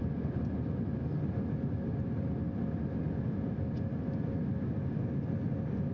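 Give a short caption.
Airbus A319 cabin noise during the climb after takeoff.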